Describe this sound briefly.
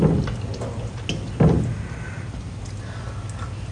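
Knife and fork clicking and scraping on a ceramic dinner plate.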